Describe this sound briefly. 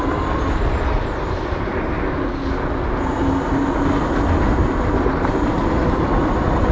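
Wind rushing over the microphone as a Dualtron Thunder electric scooter rides at speed, with a faint whine from its hub motors that drifts in pitch. The sound grows slightly louder through the stretch.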